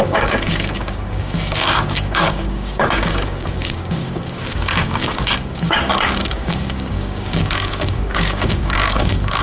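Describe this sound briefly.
A 22 mm socket and breaker bar on a car's wheel lug nuts.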